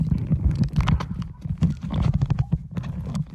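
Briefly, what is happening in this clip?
Muffled underwater rumble and churning of pool water around a submerged phone's microphone while a swimmer moves, with scattered short clicks and knocks.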